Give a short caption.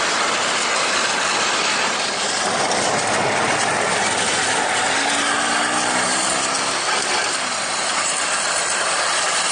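Wet sandblasting gun, a pressure-washer jet carrying sand, hissing steadily as it blasts an engine crankcase in a steel booth, with a motor running underneath.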